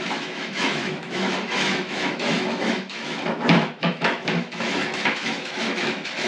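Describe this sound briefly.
Cable rods being pushed and jiggled through a plasterboard ceiling void, scraping and rubbing inside it with a fast, irregular rasping, as two rods are worked toward each other to meet.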